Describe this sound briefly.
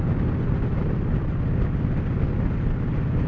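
Harley-Davidson V-twin engine running steadily while the motorcycle is under way, mixed with wind and road noise on the microphone.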